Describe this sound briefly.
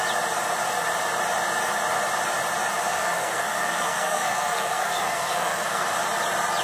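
Handheld hair dryer running, a steady rush of blowing air.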